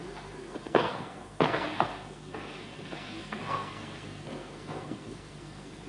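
Loaded barbell coming down onto the floor: two heavy thuds about two-thirds of a second apart, about a second in, each with a short rattling tail.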